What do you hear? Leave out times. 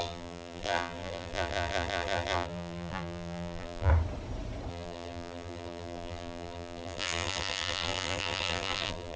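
Kitchen prep sounds: a block of Parmesan rasped in quick strokes on a stainless steel grater.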